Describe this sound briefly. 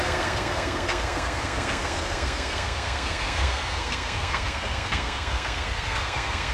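Freight train hauled by an EH500 electric locomotive rolling past, a long string of container flat wagons going by with a steady rumble and wheel clatter on the rails.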